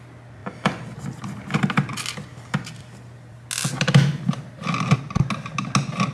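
A screwdriver being picked up and worked at the screws of a Lenovo Legion Y545 laptop's bottom panel: scattered light clicks and taps, busier and louder from about three and a half seconds in.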